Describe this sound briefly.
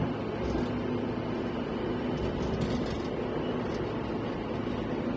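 A car's engine hum and tyre and road noise, heard from inside the cabin while it drives at road speed.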